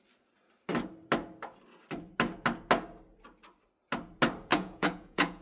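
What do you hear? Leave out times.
Bursts of rapid, sharp knocks and bangs as tools pry and strike at a chimney cap fused onto its pipe, some blows ringing briefly.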